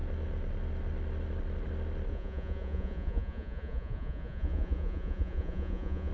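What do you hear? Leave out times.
KTM Duke 390's single-cylinder engine running steadily through its stock exhaust, at an even, unchanging engine speed.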